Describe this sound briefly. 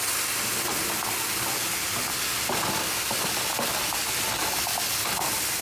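Chopped carrots, celery and green onion sizzling as they sauté in a skillet, with scattered clicks and knocks of a utensil stirring them in the pan.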